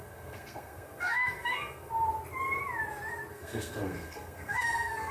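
High-pitched, cat-like calls, each rising and then falling in pitch, heard three times: about one, two and a half and four and a half seconds in.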